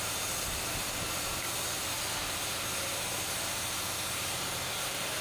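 A steady low drone with hiss from something running in the shop, and a few light metal clicks about half a second in as a differential side gear is set into the carrier by hand.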